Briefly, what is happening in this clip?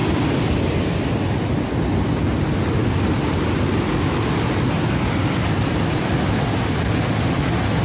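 Cold lahar, a fast flood of mud, sand and stones, rushing down a river channel: a steady, loud rushing noise heaviest in the low end, with no separate knocks from the stones.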